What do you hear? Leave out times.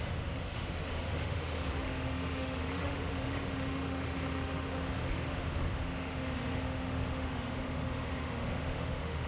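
JCB tracked excavator's diesel engine running steadily under working load as the machine swings and digs.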